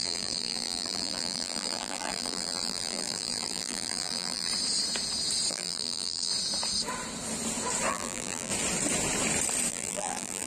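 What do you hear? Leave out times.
Steady high-pitched chorus of insects in two high bands.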